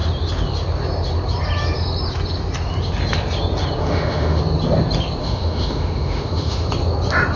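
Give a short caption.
A rooster crowing faintly in the distance over quiet outdoor background noise.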